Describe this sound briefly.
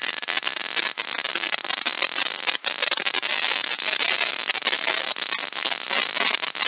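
Compact trim router running and cutting a deep mortise in wood: a steady rushing noise with a fine crackle of chips being cut.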